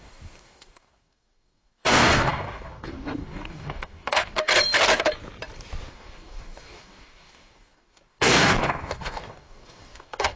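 Two rifle shots about six seconds apart, each a sudden, very loud blast. The first is followed by a few seconds of rougher, lower noise.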